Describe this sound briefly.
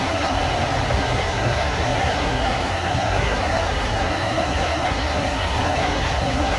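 Hitachi machine-room-less passenger lift car travelling down its shaft at 2.00 m/s.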